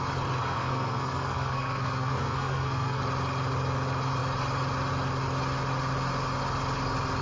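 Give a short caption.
MX2 aerobatic plane's piston engine and propeller running steadily, heard from an onboard camera.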